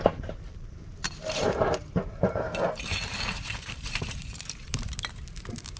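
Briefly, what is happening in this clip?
A long metal tool scraping and clinking against burning embers and the mud hearth as live coals are raked out of a wood fire, in irregular bursts of sharp clinks and scrapes.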